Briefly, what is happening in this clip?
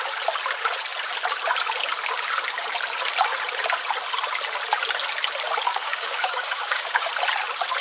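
A small creek waterfall trickling and splashing over tree roots, a steady light splashing with no deep rumble, with rain falling on leaves.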